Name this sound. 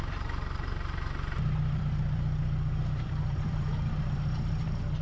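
truck engine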